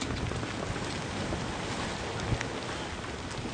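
Strong wind and rain on an open boat deck in a storm: a steady rushing noise with wind buffeting the microphone and scattered spatters of raindrops.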